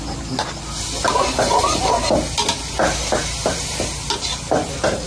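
Ant eggs sizzling in a pan while a long-handled metal spatula stirs and scrapes the pan, giving irregular scraping clinks about two or three a second over a steady sizzle.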